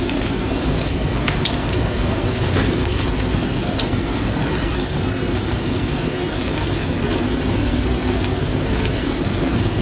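Chopped garlic and onion sizzling in hot oil in a wok: a steady frying hiss with scattered small pops.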